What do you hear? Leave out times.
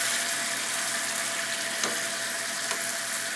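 Chicken breast sizzling steadily in a frying pan of simmering, water-thinned barbecue sauce, over a faint steady hum.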